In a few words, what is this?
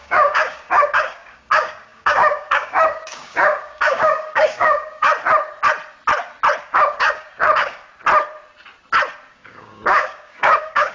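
dog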